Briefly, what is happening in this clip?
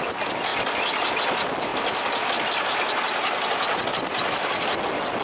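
Yanmar crawler tractor running under load while pulling a soil-fumigant injector implement through tilled soil: steady engine noise mixed with dense clattering and rattling from the rubber track and the implement.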